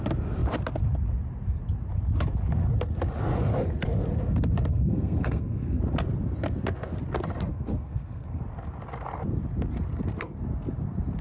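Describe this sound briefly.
Skateboard wheels rolling on rough concrete, a steady low rumble, broken by many sharp clacks and knocks as the board pops, strikes a concrete ledge and lands again.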